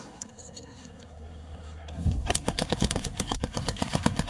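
Airsoft gunfire: a rapid run of sharp cracks, about ten a second, starting a little past halfway after a single low thump, over a steady low rumble.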